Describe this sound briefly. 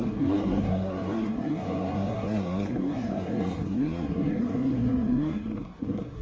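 Enduro dirt bike engine ridden hard, its pitch rising and falling over and over as the throttle is opened and closed and the gears shift.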